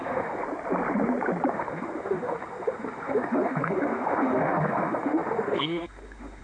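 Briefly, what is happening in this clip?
River water rushing and splashing over a shallow, rippled stretch, as an irregular noise.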